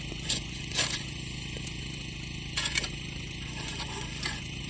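A steady, even engine hum, like a motor idling, with a few faint clicks.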